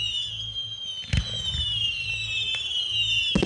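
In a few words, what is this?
fireworks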